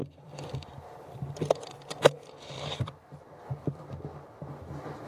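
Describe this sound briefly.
Steady low hum and background noise with several sharp clicks or knocks.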